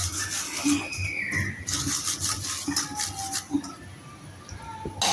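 Cotton wad rubbing oil over a perforated stainless-steel steamer plate, a faint scrubbing that stops about three and a half seconds in. Just before the end comes one short, louder knock.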